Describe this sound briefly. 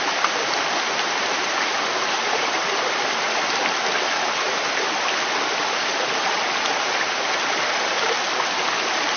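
The Mossman River's rainforest creek rushing steadily over boulders and into a clear rock pool, an even hiss of flowing water.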